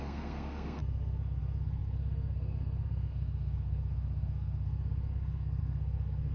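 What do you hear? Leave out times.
Air-cooled VW Beetle flat-four engine running steadily on the move, heard from inside the cabin with road noise.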